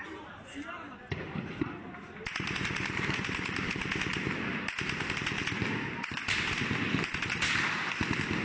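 Rapid automatic gunfire breaking out about two seconds in and going on as a dense, unbroken run of shots, mixed with voices.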